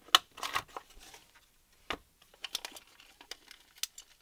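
Clear plastic blister pack of a diecast toy car being pried and peeled open by hand: a run of irregular crackles and sharp clicks, the loudest about a third of a second in.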